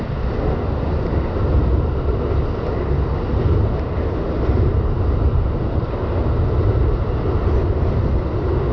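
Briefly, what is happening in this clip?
Electric commuter train of the JR Joban Line running at speed: a steady rumble of wheels on rails with rushing air.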